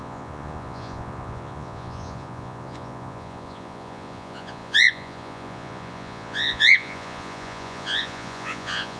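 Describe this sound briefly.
Cockatiels calling.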